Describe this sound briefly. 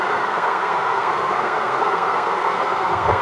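Steady rush of a creek's flowing water. A few short sharp clicks stand out.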